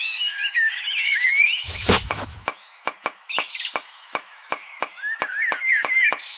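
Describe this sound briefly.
Small birds chirping throughout over a series of sharp knocks: a few single knocks.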